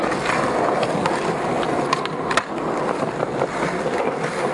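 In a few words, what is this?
skateboard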